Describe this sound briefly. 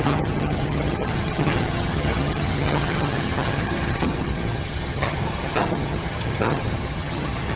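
A train rolling slowly past, with a steady low rumble and scattered clanks and knocks from the wheels and couplers.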